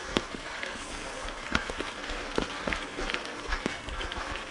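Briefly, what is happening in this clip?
Mountain bike tyres rolling on a loose gravel road: a steady crunching hiss with many irregular knocks and rattles as the bike jolts over stones.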